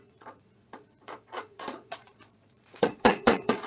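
Hammer tapping on the tube of a bearing-fitting tool, driving a crankshaft oil seal into a scooter engine's aluminium crankcase. A few scattered light taps come first, then a quicker run of about five harder blows around three seconds in.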